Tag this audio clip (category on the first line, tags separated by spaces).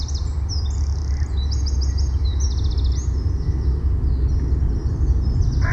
Soundscapes > Nature
field-recording nature meadow raspberry-pi soundscape alice-holt-forest natural-soundscape phenological-recording